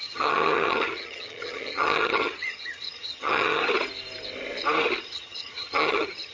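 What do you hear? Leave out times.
A lion roaring.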